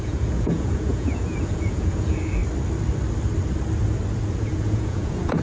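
Honey bees buzzing faintly and steadily around the hive. There is a light click about half a second in and two sharp clicks near the end.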